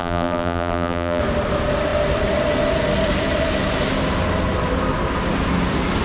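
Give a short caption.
The Dubai Fountain's water jets spraying with a steady rush, with faint voices over it.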